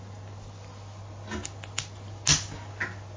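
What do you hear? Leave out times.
Plastic K'nex pieces clicking and snapping as they are fitted together and handled: scattered sharp clicks at irregular intervals, over a faint steady low hum.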